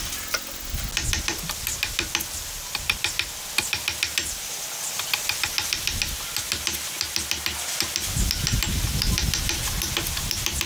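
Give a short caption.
Wood chisel worked by hand into a wooden joint, cutting and levering out wood.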